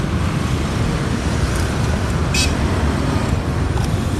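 Steady low rumble of road traffic and running vehicle engines, with a short high-pitched squeak about two and a half seconds in.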